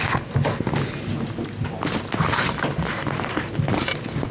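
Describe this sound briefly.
Handling noise of a phone camera being moved about: rustles and scattered sharp taps and clicks.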